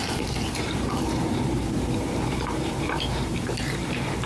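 A person chewing a mouthful of baklava: faint, scattered crunches of the crisp phyllo pastry between quieter chewing.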